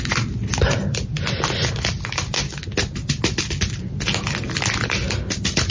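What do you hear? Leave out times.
A small plastic bag of tiny rhinestone nail jewels crinkling as it is squeezed and worked between the fingers, with many small irregular clicks as the jewels are coaxed out into a clear plastic container.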